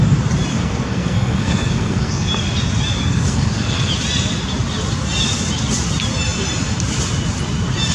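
Forest ambience: short, high bird chirps repeating over a steady low background rumble, with one sharp tick about five and a half seconds in.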